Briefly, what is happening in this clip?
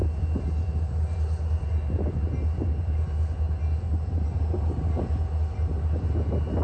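Diesel freight locomotives running as the train approaches, a loud, deep and steady rumble.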